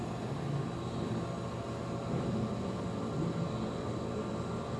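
Steady low indoor rumble and hum, like building ventilation or tank pumps, with a faint high whine over it.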